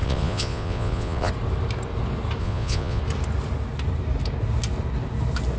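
A few scattered light clicks of valvetrain parts being handled by hand as new lifters are fitted under the rocker arms of a RAM 1500's 4.7-litre V8, over a low steady hum.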